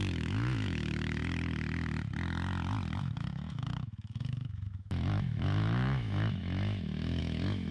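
Husqvarna 250 enduro motorcycle engine running with repeated throttle blips, the pitch rising and falling again and again. It drops away briefly about four seconds in, then picks up with more revving.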